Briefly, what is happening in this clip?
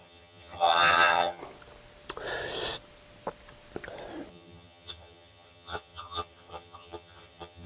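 Close-miked eating of chili-sauced enoki mushrooms: wet chewing and slurping clicks, broken by several harsh, breathy gasps and wheezes from the chili heat.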